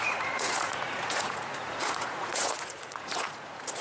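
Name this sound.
rooster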